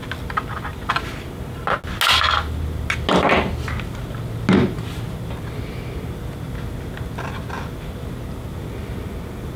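Small handling clicks and scrapes of a steel pushrod wire being worked with pliers against a foam-board wing. A few sharper clicks come about two seconds in, around three and a half seconds and near five seconds, then fainter fiddling.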